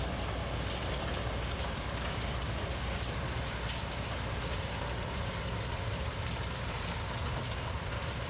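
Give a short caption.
Combine harvester running steadily at work: a low, even engine note under a dense mechanical noise that does not change.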